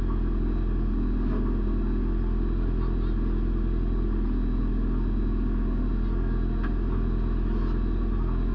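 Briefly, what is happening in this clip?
Junior banger-racing car's engine idling steadily, heard from inside the stripped cockpit.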